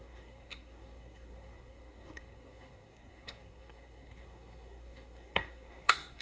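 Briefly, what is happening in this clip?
Scissors cutting into a soft foam squishy: faint, scattered snips and clicks.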